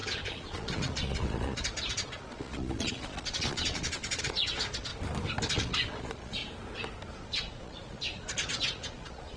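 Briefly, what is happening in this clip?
Eurasian tree sparrows chirping repeatedly in short high calls, breaking into denser runs of chatter now and then.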